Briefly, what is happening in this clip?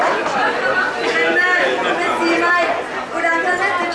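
Speech only: voices talking, with chatter-like overlapping talk, from performers on a stage.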